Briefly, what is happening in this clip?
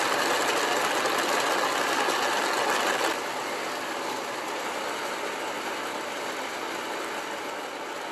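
Battery-powered model car's motor and gearbox running, turning a wooden-geared odometer: a steady, dense mechanical whirring rattle.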